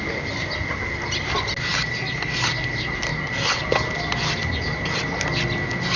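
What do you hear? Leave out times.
Sharp clicks and snaps of water spinach stems being broken by hand, with knife cuts on fruit, over a steady high-pitched hum. Chickens clucking and small birds calling in the background.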